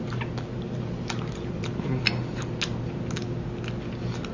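Close-up chewing of a crunchy white-chocolate Kit Kat wafer bar with the mouth closed: irregular crisp crackles as the wafer breaks, over a steady low hum.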